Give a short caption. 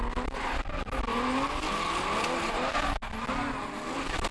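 Drift cars' engines revving hard, the revs rising and falling again and again, over a continuous squeal and rush of spinning, sliding tyres.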